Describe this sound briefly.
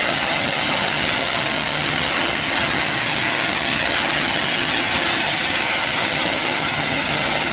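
Steam hissing steadily out of fumarole vents in a thermal crater, a loud, even, jet-like rush.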